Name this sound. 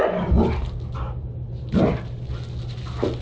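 dog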